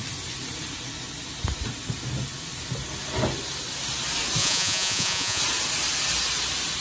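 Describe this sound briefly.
Foil booster-pack wrapper crinkling and trading cards being handled: a run of quick crackles and clicks.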